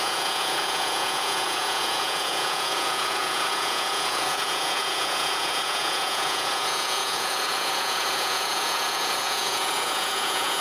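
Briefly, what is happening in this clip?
Bridgeport knee mill spindle running a small 1-inch grinding stone along the bevel of a steel planer blade, a light finishing pass of about a thousandth, mixed with the steady hiss of a cold gun blowing on the cut. An even, unbroken grinding noise.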